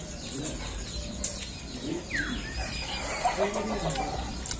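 Chickens clucking, with a short falling bird call about halfway through.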